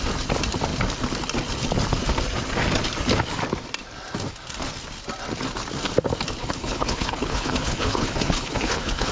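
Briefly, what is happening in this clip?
Mountain bike descending a steep, rocky track: tyres crunching over loose stones and the bike clattering and rattling over rocks and steps, with wind buffeting the microphone.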